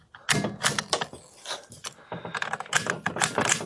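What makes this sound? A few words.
rifle bolt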